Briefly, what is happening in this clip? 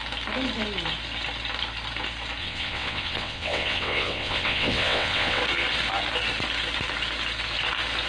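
Marinated chicken pieces sizzling and crackling in hot oil in a deep nonstick pan, a steady hiss with many small pops, as more pieces are laid in one after another.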